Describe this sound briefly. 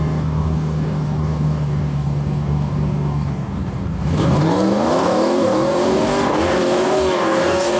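Two turbocharged drag-race V8s, a twin-turbo Coyote Mustang and a turbo 5.4 Shelby GT500, hold steady at the starting line.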